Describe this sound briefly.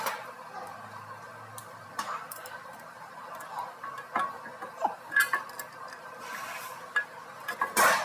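Scattered metal clinks and clanks from hand tools, a brake caliper piston compression tool driven by a ratchet, being fitted and worked against a rear brake caliper.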